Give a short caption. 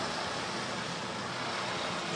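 Car on the move: steady engine hum and road noise, heard from inside the car.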